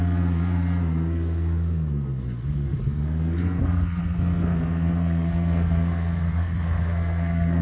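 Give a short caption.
Engine of an Altec tracked compact aerial lift running at a steady speed, one even low hum, while the machine crawls along on its rubber tracks.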